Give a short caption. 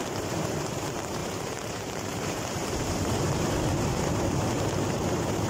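Sea waves breaking and washing over a rocky shore.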